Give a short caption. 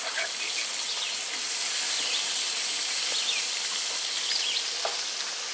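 Food sizzling on a camp grill (muffins being grilled).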